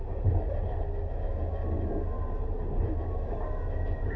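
Tobu 6050 series electric train running, heard from inside motor car MoHa 6169: a steady low rumble of wheels and TM-63 traction motors on the track, with one thump about half a second in.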